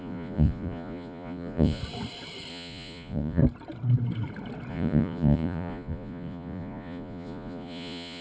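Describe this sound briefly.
Scuba diver's regulator exhaling, heard through an underwater camera housing.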